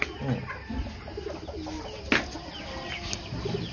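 Domestic fowl calling: short, low clucks and coos scattered through, with one sharp click about two seconds in.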